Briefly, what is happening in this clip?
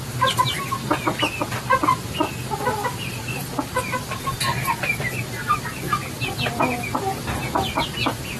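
Silkie chickens clucking quietly, in quick runs of short notes that come and go, with a faint steady low hum underneath.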